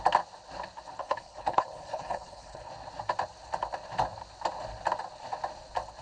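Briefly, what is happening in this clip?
Water rushing and splashing along the hull of a Cherub sailing skiff moving fast through chop, with frequent sharp slaps and knocks of spray and waves against the boat.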